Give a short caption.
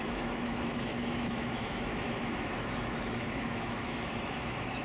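Class 66 diesel locomotive's two-stroke V12 engine running with a steady low drone as it hauls a freight train of hopper wagons, heard from a distance. Birds chirp briefly throughout.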